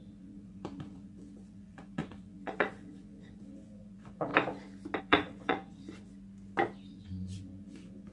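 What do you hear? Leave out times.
Wooden rolling pin knocking and tapping irregularly on the worktop as a ball of brioche dough is rolled out flat, with a steady low hum underneath.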